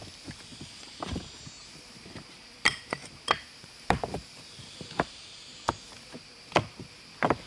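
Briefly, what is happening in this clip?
Irregular sharp chopping strikes, about fifteen of them at uneven intervals and uneven strength, with a steady high-pitched drone behind them.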